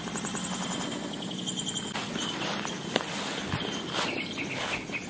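Insects chirping steadily in the background. From a little over one and a half seconds in, footsteps swish and rustle through long grass.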